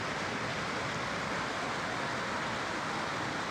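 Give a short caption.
Floodwater rushing fast through a street, a loud steady rush of water.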